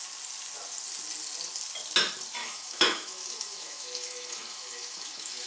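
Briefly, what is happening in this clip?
Butter sizzling as it melts and foams in a hot nonstick frying pan, a steady hiss.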